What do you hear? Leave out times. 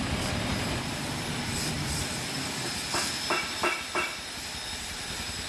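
A motor vehicle engine running, with a steady high whine over it.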